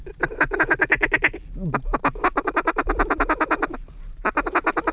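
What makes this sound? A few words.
duck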